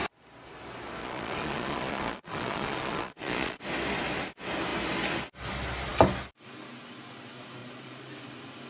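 Kitchen noise cut into short clips: a steady hiss that stops and starts abruptly every second or so, with one sharp knock about six seconds in, then a quieter steady hiss that cuts off suddenly near the end.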